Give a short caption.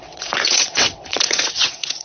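Glossy slime squeezed and kneaded by hand, giving sharp irregular clicks and crackling pops.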